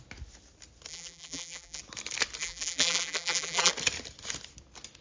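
Foil wrapper of a Panini Contenders football card pack crinkling and tearing as it is handled and ripped open, in a dense run of irregular crackles that is busiest about two to four seconds in.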